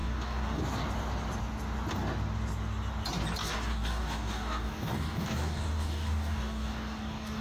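Lowrider hydraulic pump motors on a 1964 Chevrolet Impala running in spells of low hum, with sharp clicks and clunks from the valves, as the car's suspension is raised and lowered.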